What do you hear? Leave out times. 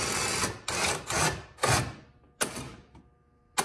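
ATV winch motor run in short taps, each burst starting sharply and dying away, reeling the line in until the hook sits against the rubber line stopper.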